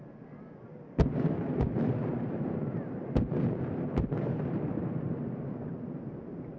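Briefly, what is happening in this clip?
Large aerial firework shells bursting, heard from about 650 m away.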